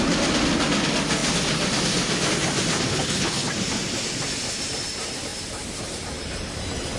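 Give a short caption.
Western Maryland Scenic Railroad steam locomotive running hard as it approaches, a loud, continuous mix of exhaust and rail noise.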